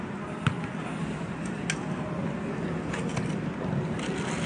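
Steady low background hum, with a sharp knock of a football being struck about a second in and a fainter one about two seconds in.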